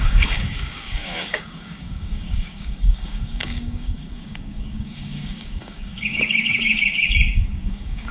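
Baitcasting rod and reel: a cast swishes out and the spool pays out line. A sharp click comes about three and a half seconds in as the reel engages, then the reel is cranked in with a low whir. A bird trills briefly near the end over a steady high hiss.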